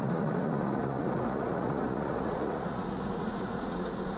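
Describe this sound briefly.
High-pressure water jets of a touchless automatic car wash spraying over the car's windshield and roof, heard from inside the cabin.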